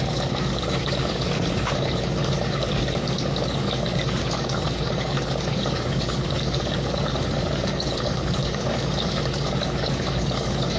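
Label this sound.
hiss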